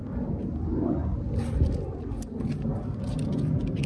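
Low wind-and-handling rumble on the microphone, with light metallic clinks and rattles through the second half as the propane hose's brass quick-connect fitting is handled.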